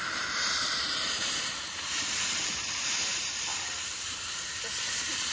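Ground fountain firework spraying sparks with a steady hiss.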